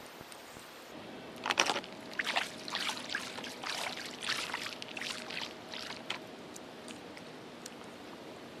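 Water splashing and trickling in a run of irregular splashes lasting about five seconds, the loudest about one and a half seconds in.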